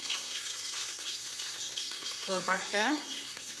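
Hot oil sizzling steadily in an aluminium pressure cooker on the stove, with a short spoken phrase about two and a half seconds in.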